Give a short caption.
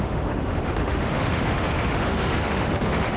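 Thunderstorm.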